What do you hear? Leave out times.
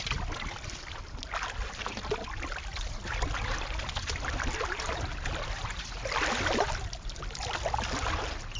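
Kayak paddle strokes in river water: the blades dip and splash.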